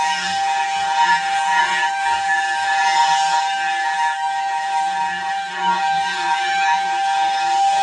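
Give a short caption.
Federal Signal Thunderbolt 1000T rotating outdoor warning siren sounding the alert signal: one steady, unbroken tone at a fixed pitch.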